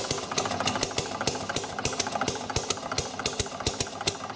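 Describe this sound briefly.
Small homemade compressionless combustion engine with valve ignition running steadily.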